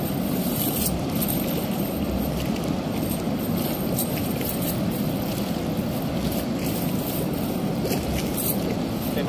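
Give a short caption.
Steady low rushing noise throughout, with light scattered clinks of the cast net's chain weights as fish are picked out of the mesh.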